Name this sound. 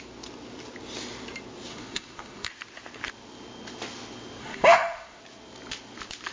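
dog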